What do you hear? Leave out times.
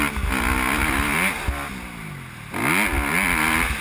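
Motocross bike's engine heard on board, revving up and falling back over and over as the rider accelerates, shifts and backs off around the track, over a low rumble and knocks from the rough ground.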